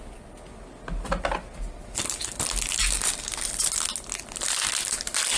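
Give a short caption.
Foil Yu-Gi-Oh! booster pack being torn open and crinkled by hand. After a quiet start with a few light clicks.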